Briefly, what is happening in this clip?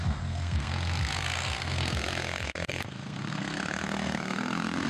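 Motocross dirt bike engines running hard and revving.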